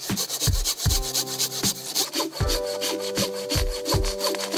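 Hand saw cutting wood in fast, even strokes, several a second.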